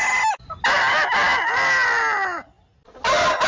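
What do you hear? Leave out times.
Roosters crowing one after another, about a dozen loud long crows from different birds with abrupt cuts between them, some of the crows hoarse and rough.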